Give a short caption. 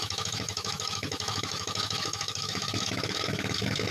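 Small 3D-printed single-cylinder compressed-air engine running, with a fast, somewhat uneven train of clicking exhaust puffs.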